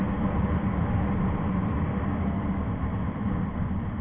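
Wind buffeting the microphone of a moving motorcycle, a loud, rough rumble, with the motorcycle's engine running underneath.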